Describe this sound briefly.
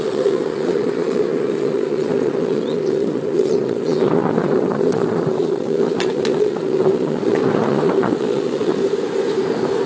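Steady riding noise of a bicycle rolling along a smooth asphalt bike path beside a city road.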